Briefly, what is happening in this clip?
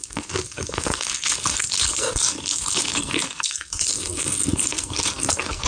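Close-miked crunching and chewing of crisp, sauce-glazed fried chicken: a dense run of crackles and mouth sounds.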